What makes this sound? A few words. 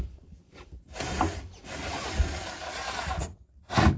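cordless driver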